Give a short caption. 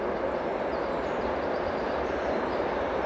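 Distant 2TE10U twin-section diesel locomotive with a freight train approaching: a steady engine drone from its two-stroke 10D100 diesels, slowly growing louder.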